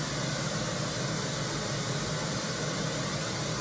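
Pink noise test signal playing from the left speaker of a pair of studio monitors, a steady even hiss across the whole range. It is the level-matching signal for calibration, measuring about 75 dB SPL at the listening position.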